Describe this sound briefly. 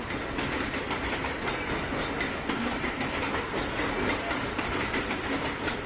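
Freight train of covered hopper wagons rolling past close by, steel wheels clattering over the rail joints in a continuous clickety-clack, with a faint wheel squeal at times.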